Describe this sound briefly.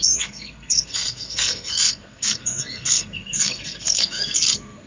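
Velvet-fronted nuthatch nestlings food-begging.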